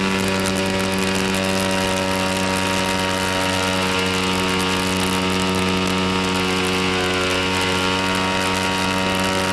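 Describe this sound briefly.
Sig Kadet Senior model airplane's engine running at a steady speed in flight, heard loud and close from onboard the plane.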